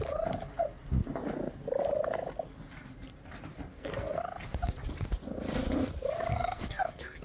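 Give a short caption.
Cat purring and giving a string of short meows, each rising and falling in pitch, while it is stroked, with a few light handling clicks.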